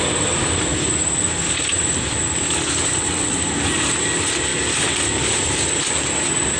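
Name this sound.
vehicle, footsteps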